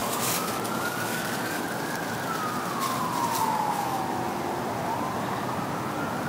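An emergency-vehicle siren wailing: its pitch climbs for about two seconds, sinks slowly for nearly three, then climbs again. Short crackling rustles of dry leaves, from a small dog rooting through them, come near the start and again about two and a half seconds in.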